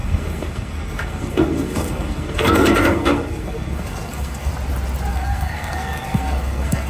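Domestic chickens calling: one short, harsh squawk about two and a half seconds in, then a fainter drawn-out call near the end, over a low steady background rumble.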